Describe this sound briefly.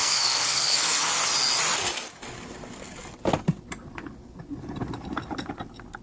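Angle grinder running steadily as it grinds off the protruding indicator on a metal gas timer valve held in a vise.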